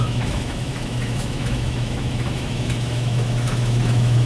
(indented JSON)
{
  "title": "W Lafayette Ave, Baltimore, MD, USA - Dryer cycle",
  "date": "2019-09-03 15:45:00",
  "description": "A dryer containing a pair of jeans and other items of clothing.",
  "latitude": "39.31",
  "longitude": "-76.62",
  "timezone": "GMT+1"
}